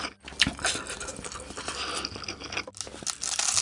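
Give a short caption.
Close-miked crunching and chewing of crisp black ghost pepper chips, in short irregular bursts.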